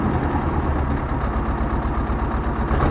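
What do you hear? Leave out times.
T-25 Vladimirets tractor's two-cylinder air-cooled D-21 diesel engine running.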